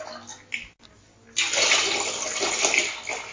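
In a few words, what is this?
pouring liquid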